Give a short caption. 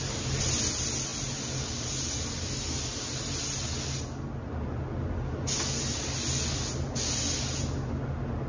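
Gravity-feed automotive paint spray gun hissing with compressed air as color is sprayed onto a car's panels. The hiss breaks off briefly several times as the trigger is released, over a steady low hum.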